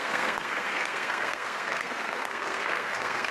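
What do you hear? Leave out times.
Audience applause.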